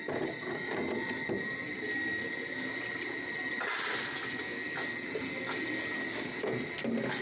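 Water running into a self-contained ice machine's sump as it fills after start-up, over a steady high-pitched whine from the machine. There are a few knocks and taps of handling, the loudest about four seconds in and near the end.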